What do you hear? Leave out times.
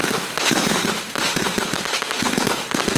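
Miracle Fireworks Minigun Blaster, a 200-shot roman candle barrage, firing in rapid succession: a dense stream of pops with a few brief lulls.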